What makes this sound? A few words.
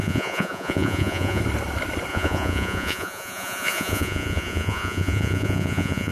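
scuba bubbles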